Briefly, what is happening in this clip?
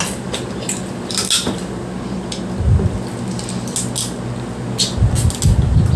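Eating a seafood boil: scattered sharp clicks and cracks of seafood shells and utensils handled against a plate.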